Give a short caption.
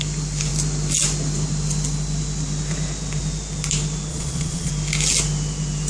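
Backing paper being peeled off strips of double-sided foam tape: faint paper crinkles and about four small sharp clicks at irregular moments, over a steady low hum.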